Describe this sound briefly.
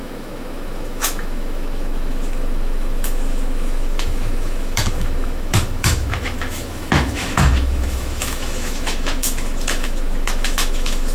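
Scattered small clicks and taps of hands working at a desk.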